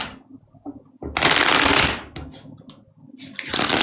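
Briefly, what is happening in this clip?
A deck of tarot cards being shuffled by hand.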